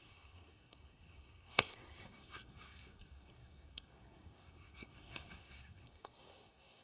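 Large knife slicing sheep tail fat on a wooden log chopping block: faint cutting sounds with scattered light taps of the blade on the wood, and one sharp knock about one and a half seconds in.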